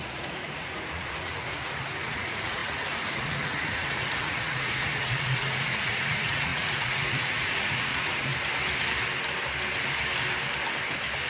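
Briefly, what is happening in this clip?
Model Intercity train running along the layout's track: a steady rushing of wheels on the rails with a faint low motor hum.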